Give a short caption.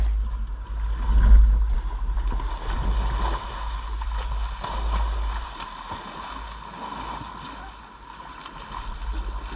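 Water splashing and churning around a freestyle kayak as it cartwheels on flat water, over a steady low rumble.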